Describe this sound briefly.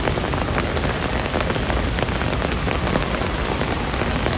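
Heavy rain pouring steadily onto paving and umbrellas.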